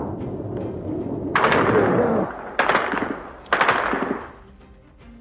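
Automatic anti-aircraft gunfire in three bursts of rapid shots, about one and a half, three and four seconds in, over a rushing background noise that fades away near the end.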